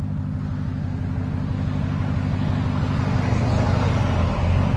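Ram 1500's 5.7-litre Hemi V8 running through a Flowmaster Super 10 muffler and dual 5-inch tips. The exhaust note grows steadily louder and fuller from about two seconds in, then holds a strong steady drone near the end.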